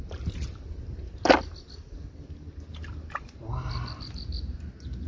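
Scattered clicks and knocks of freshwater snail shells being picked up by hand and dropped into a plastic bucket, with one sharp knock a little under one and a half seconds in.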